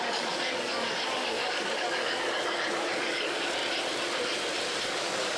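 O-gauge three-rail model passenger train rolling steadily along its track, with many people talking in the background.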